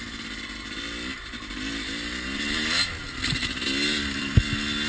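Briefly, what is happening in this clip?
Yamaha YZ250 two-stroke single-cylinder dirt bike engine being ridden hard, its pitch climbing and dropping again and again with throttle and gear changes.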